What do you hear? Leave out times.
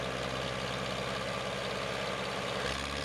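1962 John Deere 3010's four-cylinder gasoline engine running steadily as the tractor is driven, its engine note stepping up and down in pitch several times.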